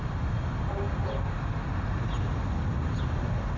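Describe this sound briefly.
Outdoor background: a steady low rumble.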